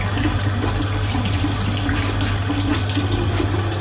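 Kitchen tap running steadily into a sink.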